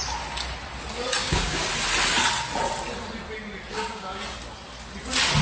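Canal water lapping and sloshing at the towpath edge, with a sharp knock about a second in and a loud low rumble starting near the end.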